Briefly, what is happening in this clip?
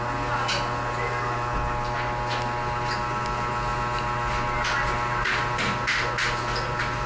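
Steady electrical hum.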